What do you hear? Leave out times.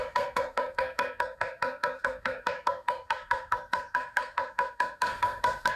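Meat cleaver rapidly mincing raw beef mixed with chili paste on a round wooden chopping block for laab.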